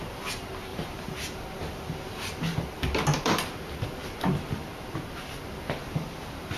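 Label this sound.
footsteps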